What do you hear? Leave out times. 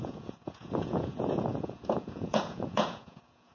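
Hammer blows setting a nail flush in fiber-cement Hardie siding.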